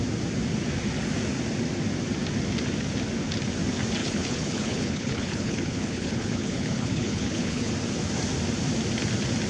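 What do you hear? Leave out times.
Ocean surf breaking and washing up onto a pebble beach: a steady rush, with wind buffeting the microphone.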